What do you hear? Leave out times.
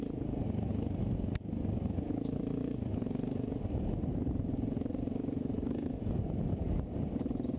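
1989 Honda XR600's single-cylinder four-stroke engine running under load on a dirt trail, its pitch rising and falling as the throttle is opened and closed.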